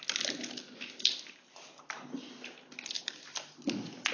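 Scattered light taps, clicks and rustling of handling noise, with a brief low murmur about three and a half seconds in.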